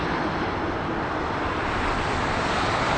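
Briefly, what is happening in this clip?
Steady vehicle engine noise, as of traffic or aircraft passing.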